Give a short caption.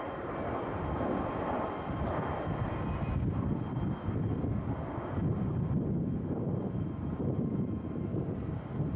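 Boeing 737-800's twin CFM56 turbofan engines at takeoff power as the jet rolls and lifts off, a steady low rumble. Strong wind buffets the microphone.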